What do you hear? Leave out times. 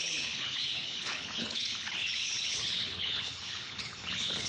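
A flock of caged budgerigars chirping and chattering together, many birds calling over one another in a continuous busy twitter.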